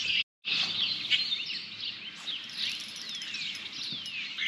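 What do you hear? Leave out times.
Several songbirds chirping and singing over a faint outdoor hush, many short calls and sweeping notes overlapping.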